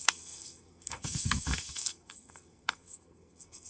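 Paper book pages rustling and being turned by hand, with several sharp papery snaps and taps.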